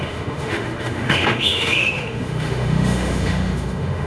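A short high bird chirp right after a sharp click about one and a half seconds in, over a low steady hum.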